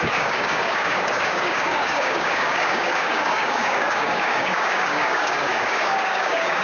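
Large football-stadium crowd applauding steadily, with crowd voices mixed in.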